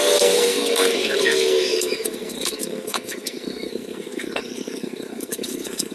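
Scattered small sharp clicks and snips of hand tools and wire working on a bonsai trunk, over a steady low hum in the background.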